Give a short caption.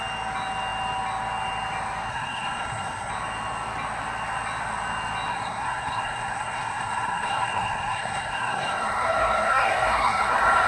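HO-scale model locomotive sound decoder (TCS WOWDiesel) playing a turbocharged EMD 645 diesel running, through a tiny sugar-cube speaker.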